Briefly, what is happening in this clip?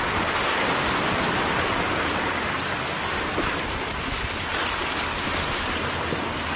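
Sea surf washing in and out over a rocky shore ledge.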